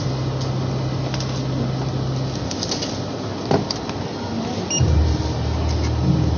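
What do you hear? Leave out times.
Checkout-counter sounds: a steady low hum with scattered clicks and knocks, and a few short high beeps as a handheld barcode scanner reads ice cream cones.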